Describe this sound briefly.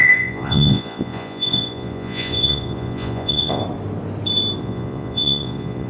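Ship bridge console alarm beeping.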